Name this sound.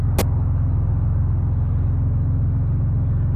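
car engine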